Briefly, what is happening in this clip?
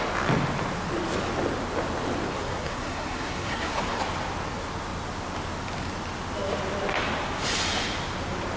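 A man's sharp, forceful exhalations under exertion during band-resisted barbell rollouts.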